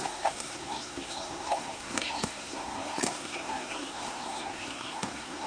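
Plains zebras grazing: irregular sharp snaps of grass being torn and cropped, with chewing, several times a second. Underneath is a faint steady background of repeating bush calls.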